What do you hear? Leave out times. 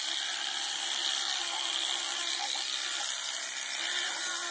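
Electric shearing handpiece running steadily as it clips through an alpaca's fleece.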